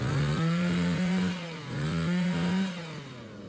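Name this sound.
brush cutter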